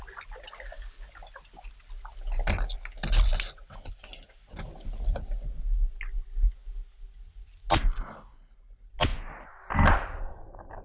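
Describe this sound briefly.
Rustling and splashing through reeds and water.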